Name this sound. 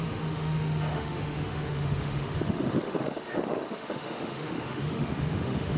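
ambulance engine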